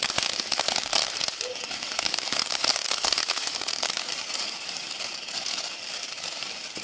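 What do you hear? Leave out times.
Ground fireworks fountain spraying sparks.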